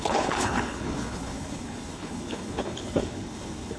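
Tennis serve: the racquet strikes the ball, with a second sharp impact of the ball about a quarter second later, then a few faint taps of the ball a couple of seconds on, in a quiet stadium.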